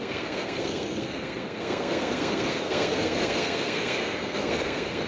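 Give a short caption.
Skis hissing through deep snow with wind rushing over the microphone.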